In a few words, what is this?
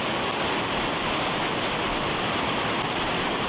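rushing water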